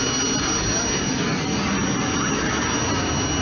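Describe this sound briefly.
Military helicopter's turbine engines running on the ground.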